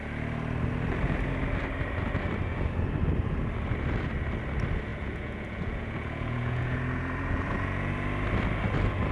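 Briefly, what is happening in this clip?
Motorcycle engine running under way.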